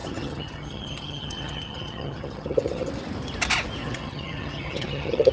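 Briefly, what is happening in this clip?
Wild birds chirping and twittering.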